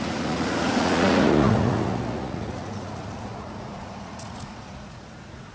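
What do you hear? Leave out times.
A vehicle passing by on the street.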